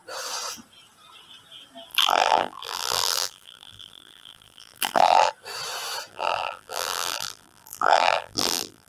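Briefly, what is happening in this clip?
A man breathing hard and noisily through his mouth.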